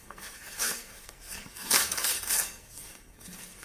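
Paper gift bag crinkling and rustling as it is handled and pulled open, in several short bursts, loudest about two seconds in.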